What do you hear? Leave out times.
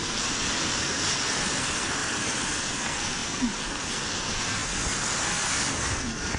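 Whitewater rapids rushing and splashing loudly right around a kayak, with water and wind buffeting the microphone.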